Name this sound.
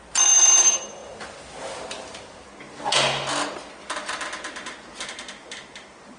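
doorbell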